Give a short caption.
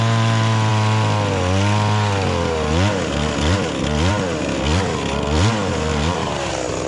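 Gas chainsaw bucking a log under load.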